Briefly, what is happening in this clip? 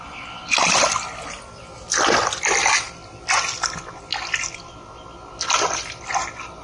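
Splashing and sloshing of shallow muddy water as hands grope through it to catch fish. The splashes come in irregular short bursts.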